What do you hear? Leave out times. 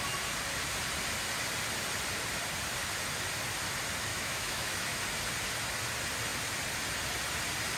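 The Rain Vortex, an indoor waterfall falling from the oculus of a glass dome into a pool, making a steady rushing hiss of falling water.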